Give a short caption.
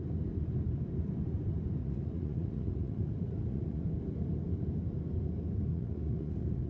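Steady low rumble of a jet airliner's engines and rushing airflow, heard inside the passenger cabin during the climb after takeoff.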